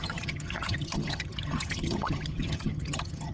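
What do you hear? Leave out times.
A hand swishing and rubbing peeled yam and breadfruit chunks in a metal basin of water to wash them: sloshing and trickling water with frequent small, sharp knocks.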